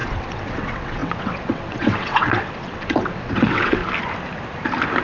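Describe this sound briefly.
Hands squeezing and turning raw chicken wings and potato pieces through spice powder in a clay bowl, making irregular wet squelches and rustles.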